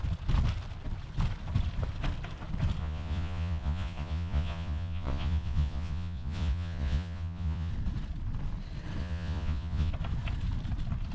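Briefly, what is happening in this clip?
Bicycle rolling along a gravel trail: a steady low rumble of wind and vibration on the microphone, with the crunch and rattle of the tyres over gravel and small bumps.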